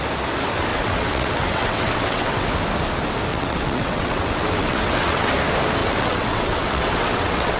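Steady rushing noise of wind and moving water, even throughout, with no distinct engine note.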